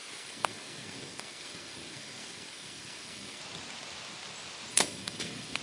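A Mathews V3X compound bow shot about four and a half seconds in: one sharp crack, followed by a few lighter clicks, over a steady hiss. A smaller click comes a little under half a second in, and the sound cuts off abruptly just before the end.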